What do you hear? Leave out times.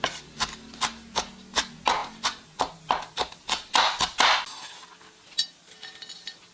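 Kitchen knife mincing red onion on a wooden cutting board.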